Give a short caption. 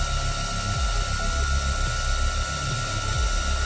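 Makita 700C router spindle on a CNC machine running steadily while milling a pocket in a black sheet, with a constant high whine.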